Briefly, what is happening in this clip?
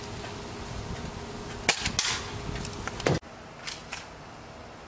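Airsoft M14 rifle firing single shots.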